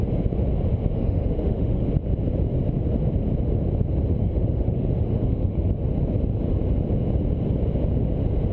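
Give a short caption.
Wind rushing over a downhill inline skater's onboard camera at racing speed, with the rumble of skate wheels on asphalt.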